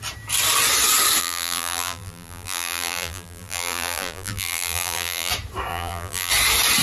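A utility knife slicing through a sheet of amp covering along a straightedge, in about six separate scratchy strokes; the first, about half a second in, is the longest.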